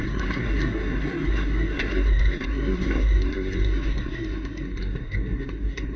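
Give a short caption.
2003 Nissan 350Z's 3.5-litre V6 with a Nismo cat-back exhaust, heard inside the cabin at track speed.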